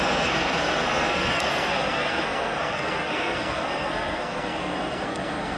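High Speed Train with Paxman VP185 diesel engines in its class 43 power cars passing at speed, a steady roar of engines and wheels on rail that slowly fades as the train draws away.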